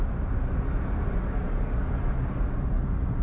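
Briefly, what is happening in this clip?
A car being driven in traffic: steady engine, tyre and road noise with a heavy low rumble.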